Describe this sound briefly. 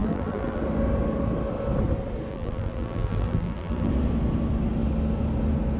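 Portable generator's engine running at a steady speed, a constant hum with an unchanging pitch.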